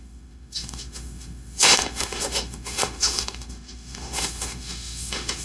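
Hands rustling and opening a small grey card packet: one sharp crinkle about two seconds in, then light rustling and ticking of the packet being handled.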